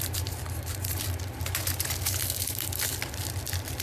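Black plastic wrapping crinkling and tearing as it is cut with scissors and pulled off a small box, in irregular crackles.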